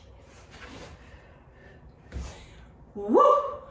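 A woman's short, breathy exhalations of exertion during a weighted side-lunge exercise, then a brief voiced sound rising in pitch about three seconds in.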